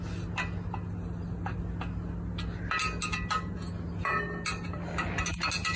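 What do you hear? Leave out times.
Screwdriver tightening screws into a metal cup holder bracket on a steel rack upright: scattered metallic clicks and clinks, a few of them ringing briefly, over a steady low hum.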